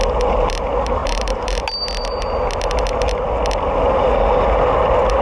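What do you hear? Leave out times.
Bicycle riding along a paved bike lane: steady wind and road noise on the handlebar-mounted action camera's microphone, with repeated clicks and rattles as the bike and mount go over the surface.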